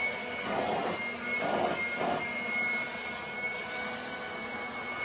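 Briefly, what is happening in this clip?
Royal commercial upright vacuum running on its highest setting as it is pushed over carpet.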